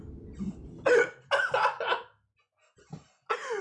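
A man laughing hard in several short, breathy bursts, with a pause before a last burst near the end.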